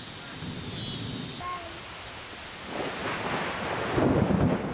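Rain falling through a thunderstorm; about three seconds in a roll of thunder builds up, deep and rumbling, and is loudest near the end.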